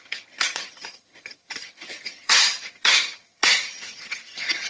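Plastic-barrelled crayons clicking and knocking against their clear plastic case as they are handled, with three louder swishing noises about halfway through.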